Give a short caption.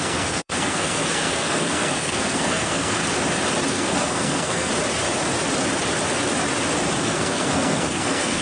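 Heavy rain pouring down in a steady, dense hiss.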